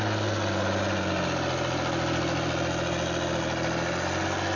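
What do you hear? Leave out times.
Engines of off-road trucks running under load in deep mud, the pitch rising and falling as the throttle is worked.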